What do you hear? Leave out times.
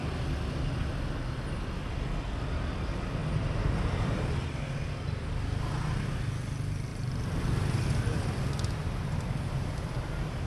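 City street traffic of cars and motorbikes heard from a moving cyclo: a steady low rumble of engines and tyres.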